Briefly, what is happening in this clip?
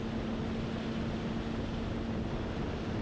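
Suzuki Hayabusa's inline-four engine running at highway speed under a steady rush of wind and road noise.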